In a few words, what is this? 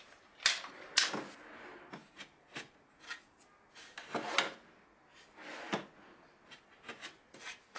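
cordless drill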